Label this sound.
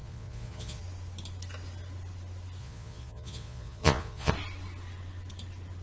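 computer mouse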